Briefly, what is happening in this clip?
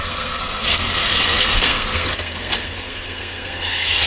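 Timberjack 1470D forest harvester working at a distance: the machine running steadily.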